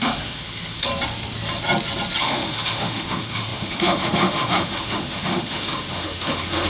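Metal spatula scraping and clicking against the steel grill grate as burger patties stuck to the grate are pried loose, with sizzling underneath. The sharpest scrapes come about a third of half a second in and again about two seconds in.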